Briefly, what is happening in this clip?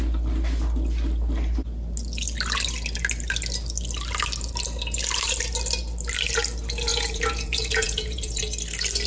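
A spatula stirring boiled tapioca pearls in a steel pot, with light taps against the pot.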